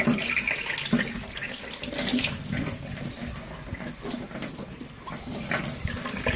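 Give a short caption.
Tap water running into a stainless steel sink as a boiler's plastic condensate trap is rinsed clean under it, with a few sharp knocks in between.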